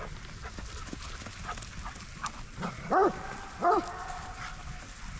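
A dog barks twice, about two and a half seconds in, the two barks roughly a second apart, over a low steady rumble.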